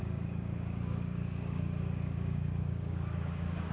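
Toyota Corolla Altis exhaust through an aftermarket NDK Pro Street muffler, the engine idling steadily with a deep, even exhaust note and no revving.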